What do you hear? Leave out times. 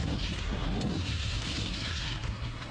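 Mountain bike descending a rough, muddy dirt trail: wind rushing over the microphone and tyres rumbling over the ground, with many knocks and rattles from the bike.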